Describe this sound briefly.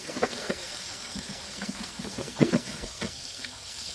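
A pot of water boiling on the stove, a steady hiss and bubbling.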